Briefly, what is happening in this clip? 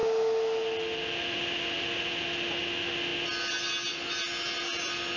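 Plunge track saw running and cutting plywood along its guide rail, its motor a steady whine.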